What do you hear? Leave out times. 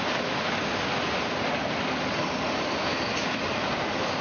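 Long BNSF auto-rack freight train rolling past, a steady rumble and clatter of its car wheels on the rails.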